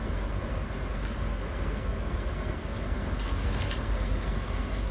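Steady low rumble of a passenger train running, heard from inside the carriage.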